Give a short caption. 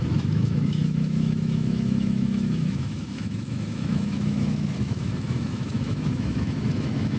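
A running engine hums steadily close by, its low drone shifting a little in pitch, with a metal spatula now and then clinking against an iron wok.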